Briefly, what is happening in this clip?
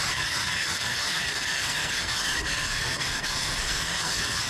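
Short-bristled tempered brass wire brush scrubbed by hand in figure-eight strokes over a rusty radial drill press tilting table wet with acetone and transmission fluid: a steady wet scratching that swells and fades with each stroke as the rust lifts into a slurry.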